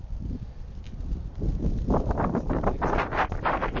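Wind rumbling on the microphone of a handheld camera outdoors. From about halfway through it is joined by a quick run of rustling, knocking handling noise.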